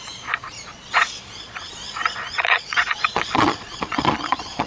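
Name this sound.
plastic trim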